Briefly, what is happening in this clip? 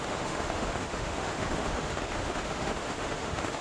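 Heavy rain falling steadily, a dense even hiss.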